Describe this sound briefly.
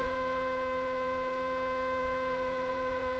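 Air rushing over the onboard camera's microphone on an RC flying wing in flight.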